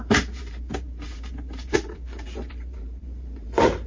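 Snap-on plastic lid being pried off a white plastic fermenting bucket: a few sharp plastic cracks as it is worked loose, the loudest near the end as the lid comes free.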